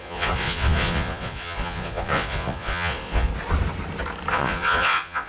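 Hard plastic parts of a washing machine's detergent dispenser drawer being handled and knocked against each other, with a microfiber cloth rubbing over the plastic. Scattered light knocks, with the loudest sharp clacks just past four and a half seconds in.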